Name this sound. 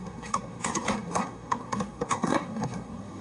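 rotisserie spit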